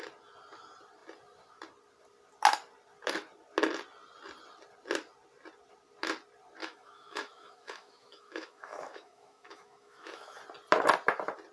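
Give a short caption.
A person biting and chewing hard, chalky chunks of cornstarch: irregular crisp crunches.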